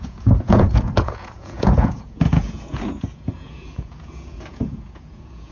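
A run of knocks and thumps, loudest about one and a half seconds in, as a white box-shaped cabin panel is handled and moved.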